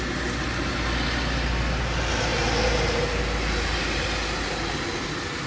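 Refuse collection lorry's diesel engine running as the lorry moves slowly along a wet road, with a steady low hum and a swell of noise in the middle.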